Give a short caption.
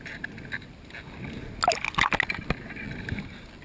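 Underwater sound: scattered sharp clicks and knocks at irregular intervals over a faint steady hiss.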